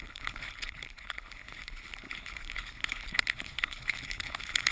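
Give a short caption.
Skis sliding and carving over snow.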